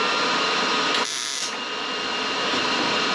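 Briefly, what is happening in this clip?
Handheld cut-off tool spinning up with a rising whine and running with a steady high whine on sheet metal, with brief louder bursts as it bites.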